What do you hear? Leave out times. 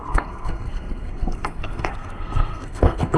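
Handling noise from a USB borescope cable being plugged into a port on a rugged tablet scan tool: scattered faint plastic clicks and cable rustle.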